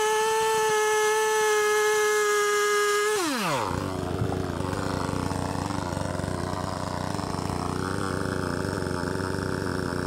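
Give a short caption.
Two-stroke chainsaw at full throttle, its pitch dropping sharply as it bogs down cutting through the top of a round wooden post.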